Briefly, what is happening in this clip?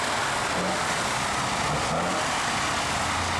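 Tatra 813 8x8 truck's engine working hard under load as the truck crawls through deep mud, revving up and falling back again and again.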